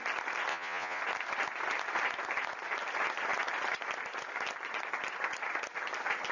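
An audience applauding, many people clapping steadily together after a talk.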